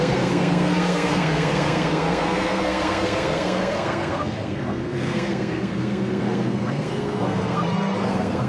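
Several dirt late model race cars' V8 engines running loud as the pack goes by, revving up and down, a little quieter from about halfway.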